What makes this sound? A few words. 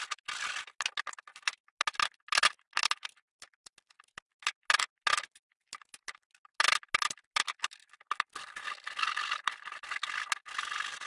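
wood scraping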